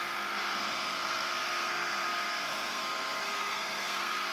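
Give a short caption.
Corded electric hair clippers buzzing steadily as they run through hair, with a few faint ticks.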